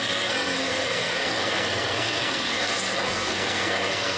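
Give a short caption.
Motor-driven grinding machinery running steadily, a continuous whirring hiss over a low hum, as glass bottle blanks are ground.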